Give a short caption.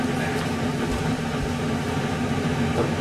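A steady low mechanical hum.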